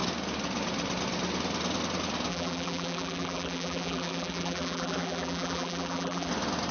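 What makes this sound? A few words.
lawn mower engine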